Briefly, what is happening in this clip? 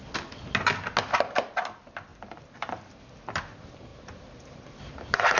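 Metal serving spoon clicking and scraping against a plastic tray as raw beef cubes are scooped up and dropped into plastic freezer bags, in a run of short clatters.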